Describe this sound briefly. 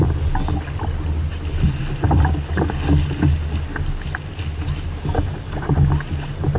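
Water slapping and splashing irregularly against a fishing kayak's hull on a choppy sea, over a steady low wind rumble on the microphone.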